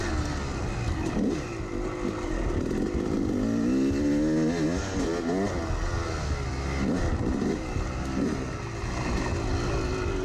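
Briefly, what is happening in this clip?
Yamaha YZ250 two-stroke single-cylinder dirt bike ridden hard, its engine revving up and dropping off over and over as the throttle is worked.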